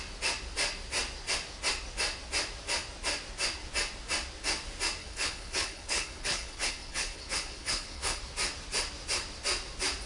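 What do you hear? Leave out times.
Kapalabhati breathing.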